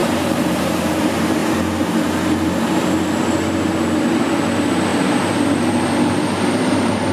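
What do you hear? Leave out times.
A Class 185 Desiro diesel multiple unit's Cummins diesel engines running under power as it pulls away.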